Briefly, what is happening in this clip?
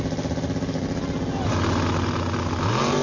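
Car engine running loud and steady.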